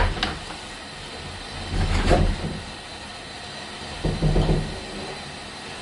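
Three short bouts of knocking and rumbling, roughly two seconds apart, as a sewer inspection camera's push cable is fed further into the drain line.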